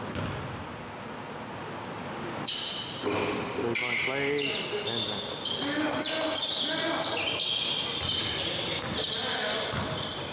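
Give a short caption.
Players and people in the gym calling out and talking over one another, with a basketball bouncing on the hardwood court.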